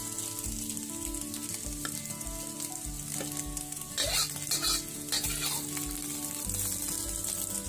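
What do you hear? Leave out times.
Metal spatula scraping and chopping scrambled egg in a hot oiled wok, the egg sizzling.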